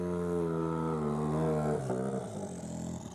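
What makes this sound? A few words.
snowmobile engine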